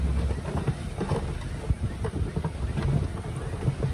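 Komatsu D20P bulldozer at work: the diesel engine running with the irregular clatter and knocks of steel tracks and stones being pushed. A heavy low rumble drops away about half a second in.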